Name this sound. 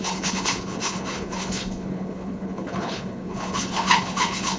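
hand saw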